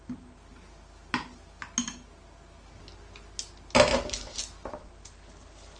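Light clinks and taps of kitchen utensils, then a louder clatter with a short ring about three and a half seconds in, as a metal baking tray is handled on a wooden table, followed by a few smaller taps of a spatula against the tray.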